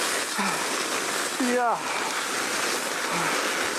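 Sled sliding fast over snow: a steady hiss with no breaks, brief bright voiced sounds aside.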